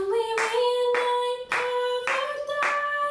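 A woman sings one long held note into a microphone, sliding up into it at the start and lifting slightly near the end, over steady hand claps keeping time at about two a second.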